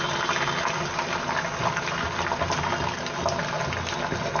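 Beaten egg sizzling and bubbling in hot oil in a nonstick frying pan, a steady crackle with many small irregular pops as the omelette sets.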